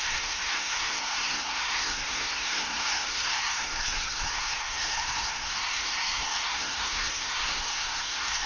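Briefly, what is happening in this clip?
Electric angle grinder with an abrasive disc switching on and grinding down a cow's overgrown hoof claw, its motor whine wavering up and down as the disc bites into the horn.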